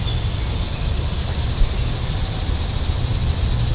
Saugerties, NY - Along the trail to Saugerties Lighthouse
Morning ambience recorded in the woods near the mouth of the Esopus Creek, on the trail out to Saugerties Lighthouse on the Hudson River.